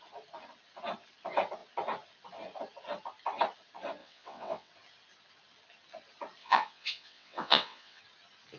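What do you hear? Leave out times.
Kitchen utensils clattering: a spoon knocking and scraping against a pan or tin.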